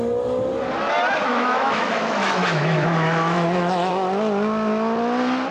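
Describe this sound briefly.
Race car engines accelerating hard up a hillclimb course, one car after another. The pitch climbs and drops sharply at each gear change, several times over.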